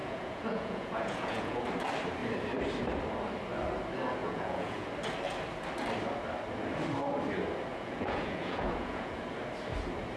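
Indistinct low voices of an audience in a room, with several sharp clicks and knocks scattered through it, including a slide projector changing slides around the middle.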